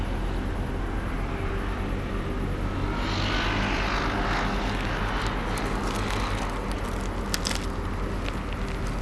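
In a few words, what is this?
traffic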